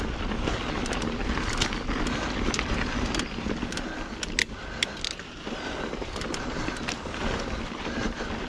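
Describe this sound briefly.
Mountain bike (Norco Sight A2) riding over rocky dirt singletrack.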